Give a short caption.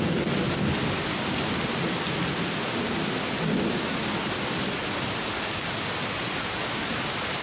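Steady rain falling.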